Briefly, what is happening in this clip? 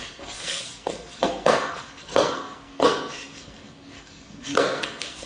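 Sharp snaps and slaps of a child's karate kata, gi sleeves cracking and hands and feet striking, on a wooden floor.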